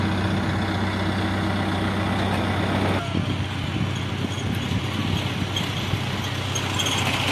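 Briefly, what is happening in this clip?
Diesel engines of heavy earthmoving machinery and a farm tractor running steadily.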